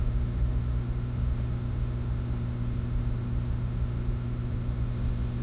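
Steady electrical hum with hiss on the room recording, with a brief click at the very start.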